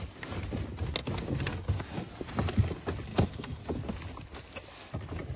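Irregular hollow knocks, taps and rustling as a dry bag is pushed down into the rear hatch of a plastic Necky Manitou Sport kayak and the rubber hatch cover is handled.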